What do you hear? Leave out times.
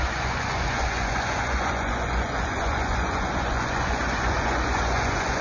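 Single-jet fountain splashing into its basin.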